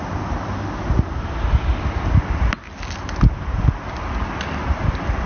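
Wind buffeting the microphone throughout, with a single sharp click about two and a half seconds in as a seven iron strikes a tennis ball off tarmac.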